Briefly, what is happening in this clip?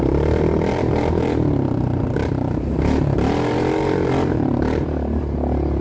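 ATV engine running under varying throttle on a rough dirt trail.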